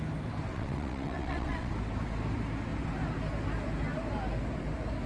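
Steady low rumble of city traffic with faint, indistinct voices, and a faint held tone over the second half.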